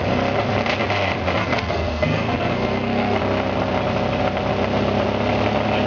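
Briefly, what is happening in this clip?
Off-road 4x4 engines revving hard while a stuck SUV spins its wheels in deep mud and water, the engine pitch climbing and falling again and again.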